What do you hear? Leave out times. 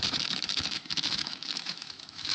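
Plastic bag crinkling as glutinous rice flour is shaken out of it into a stainless steel bowl.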